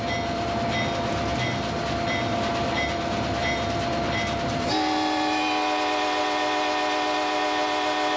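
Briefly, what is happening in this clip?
Diesel locomotive air horn, heard close up from the locomotive, blowing a series of long, steady chords with short breaks between them as the train approaches grade crossings, over the rumble of the moving train.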